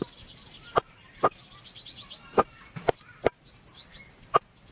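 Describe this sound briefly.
A large knife chopping raw chicken on a wooden chopping block.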